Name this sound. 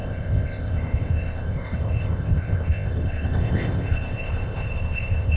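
freight train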